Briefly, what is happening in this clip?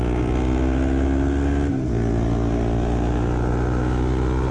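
Sport motorcycle running through a cheap eBay replica Akrapovic exhaust that has been on the bike for a year, ridden hard up through the gears. The engine note climbs and drops sharply at each shift, several times over, and falls away more slowly when the throttle is rolled off.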